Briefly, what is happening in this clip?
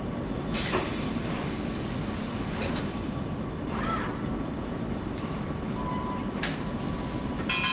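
Car assembly plant ambience: a steady bed of machinery and conveyor noise with scattered sharp clanks.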